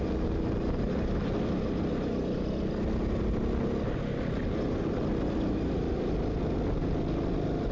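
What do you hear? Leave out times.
Kart engine heard onboard from the driver's seat, running hard throughout, its pitch rising and falling as the throttle is worked through the corners.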